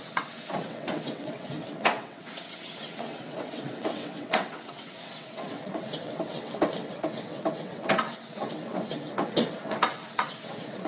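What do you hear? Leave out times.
Food sizzling in a hot wok while a metal ladle stirs it, scraping and knocking against the pan in frequent, irregular clanks over the steady hiss of the frying.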